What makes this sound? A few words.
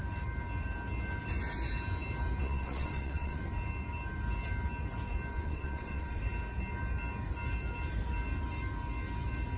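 freight train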